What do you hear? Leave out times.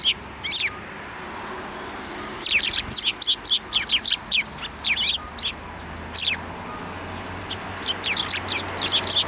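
Eurasian tree sparrows chirping in quick, high runs, coming in several loud flurries with short gaps between them.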